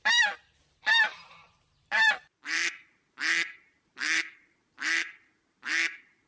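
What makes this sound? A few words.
waterfowl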